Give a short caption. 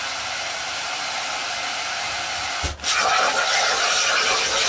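Jasic Cut 45 plasma cutter on a CNC table cutting sheet metal.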